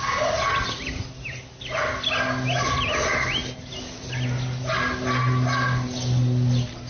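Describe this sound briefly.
Clusters of short repeated animal calls.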